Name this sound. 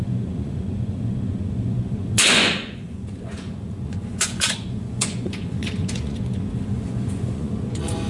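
rifle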